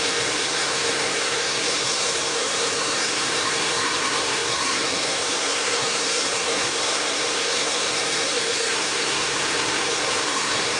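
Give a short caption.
Bacharach injection pump test stand running a VE rotary diesel injection pump that sprays through large test nozzles: a steady mechanical whine with several tones.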